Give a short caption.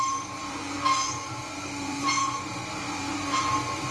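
Milling machine with a three-phase motor and toothed-belt drive.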